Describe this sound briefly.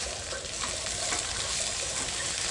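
Chopped okra sizzling in a little hot oil in a non-stick kadai, stirred with a spatula that taps and scrapes the pan.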